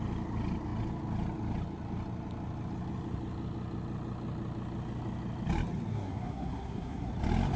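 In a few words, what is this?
tractor engine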